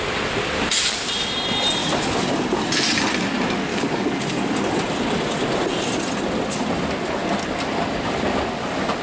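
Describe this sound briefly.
Electric tram going by on its rails.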